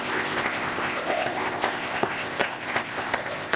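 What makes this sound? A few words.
applause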